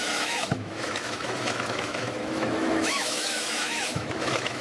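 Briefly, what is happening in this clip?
Wheeled forestry harvester at work.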